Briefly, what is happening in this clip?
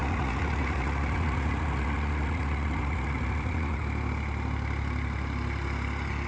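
Massey Ferguson 240 tractor's three-cylinder Perkins diesel engine running steadily while pulling a cultivator through tilled soil.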